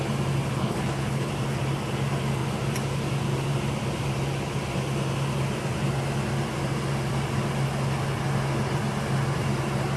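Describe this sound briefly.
Steady low mechanical hum of a running appliance motor or fan.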